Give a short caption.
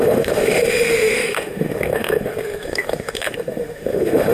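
Scuba diver breathing through a regulator underwater: a gurgling rush of exhaust bubbles on each exhale.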